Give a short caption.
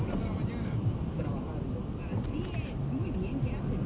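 Steady low road and engine rumble inside a moving car's cabin, with indistinct voices talking over it.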